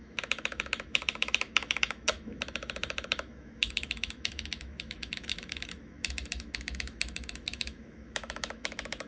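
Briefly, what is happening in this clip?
Typing on an upgraded MonsGeek M1 gasket-mount mechanical keyboard.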